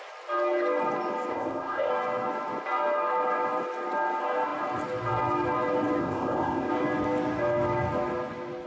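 Church bells pealing, several bells overlapping and struck again every couple of seconds, each stroke ringing on and fading. The sound cuts off abruptly near the end.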